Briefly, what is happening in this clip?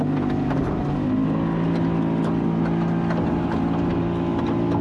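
Outboard motor of a small open fishing boat running under way, its engine note steady but stepping to a new pitch several times as the speed changes.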